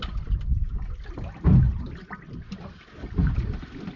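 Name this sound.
water lapping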